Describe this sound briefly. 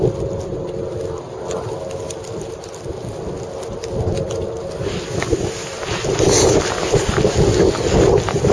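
Wind noise on the microphone of a handheld camera.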